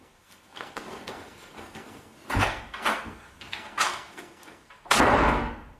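A few knocks and thuds as someone walks off, then a door slams shut about four and a half seconds in, the loudest and heaviest sound.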